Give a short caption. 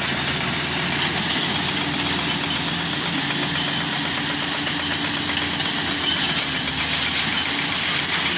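Heavy diesel engines of a Komatsu D85E-SS crawler bulldozer and a dump truck running at work, the engine note rising and falling with load.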